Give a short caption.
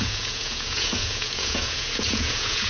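Diced chicken breast sizzling in hot oil in an Instant Pot's stainless steel inner pot on the sauté setting.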